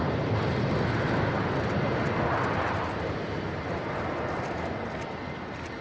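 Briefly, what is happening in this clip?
Jet engine noise from a Boeing 787 Dreamliner on its landing roll, with its Rolls-Royce Trent 1000 engines.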